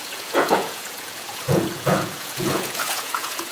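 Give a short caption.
Water running and trickling over a live-fish tank.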